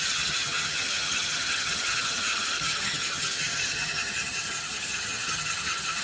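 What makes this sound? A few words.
toy gear motor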